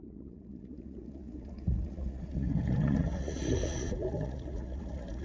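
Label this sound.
water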